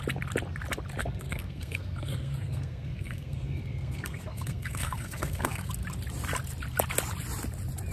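A boxer dog wading in shallow lake water, its paws making small, irregular splashes and sloshes as it steps about and drinks.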